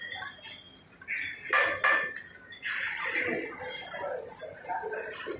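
A metal spatula strikes a flat iron tawa twice in quick succession about one and a half seconds in. Then a steady hiss of oil as parathas fry on the griddle, with light scraping as they are turned and lifted.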